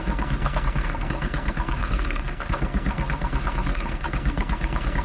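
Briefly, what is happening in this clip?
Home-built model stationary engine running steadily on its first test run, with a rapid, even beat of firing strokes that swells gently in loudness.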